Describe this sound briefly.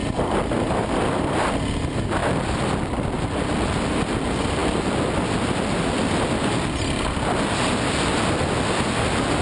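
Wind rushing over the helmet camera's microphone at riding speed, mixed with a dirt bike's engine running steadily and its tyres on gravel.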